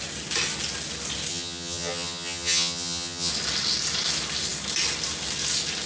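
Sausage patties and bacon sizzling on an electric grill plate, a steady frying hiss, with three sharp taps of a metal fork against the grill as the patties are turned, the loudest a little under halfway through.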